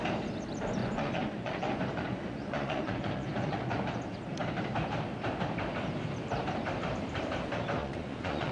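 JR West 227 series electric multiple-unit train crossing a steel truss railway bridge: a steady loud rumble of wheels on the rails and bridge, with repeated clacks from the wheels.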